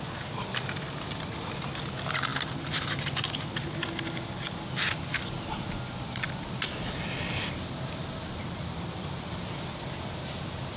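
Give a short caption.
Woodland ambience: a steady high-pitched drone with short bird chirps repeating throughout and a low hum underneath.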